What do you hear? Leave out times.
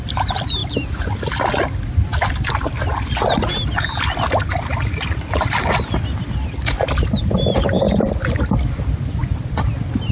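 A hoe chopping and scraping into wet mud and shallow water, with irregular sloshing and splashes.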